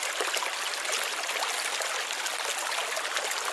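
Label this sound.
water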